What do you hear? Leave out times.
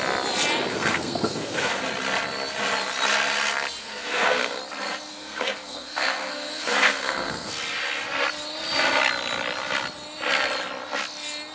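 Electric Blade 700 X Pro RC helicopter flying 3D aerobatics: the rotor blades' whoosh and the motor's whine swing up and down in pitch and loudness as it turns and climbs.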